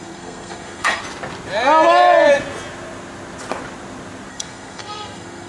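A sharp crack, then about half a second later a loud, drawn-out shout from a person, its pitch rising and falling, lasting just under a second; a few faint clicks follow.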